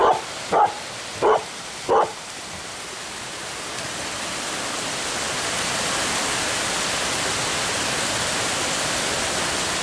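A bearded collie barks four times in quick succession in the first couple of seconds. Then the steady rush of a rocky stream takes over and grows louder.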